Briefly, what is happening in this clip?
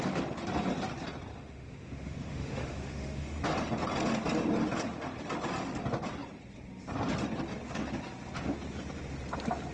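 Volvo crawler excavator's diesel engine running steadily under load as its bucket digs into rocky soil.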